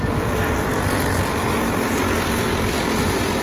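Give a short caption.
Engines of a pack of racing go-karts running hard around a dirt oval, the sound swelling and fading as the field circles.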